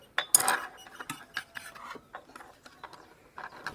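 Metal serving platter lifted off a spring dial kitchen scale and set down on a wooden table: a sharp clink about half a second in, then scattered light clicks and clinks of metal on metal and plastic.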